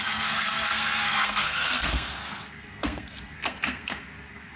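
Cordless drill boring a hole through a thin plastic strip: the motor whines, rising in pitch, for about two and a half seconds, then spins down. A few sharp knocks follow as the drill is set down on the wooden bench and the strip is handled.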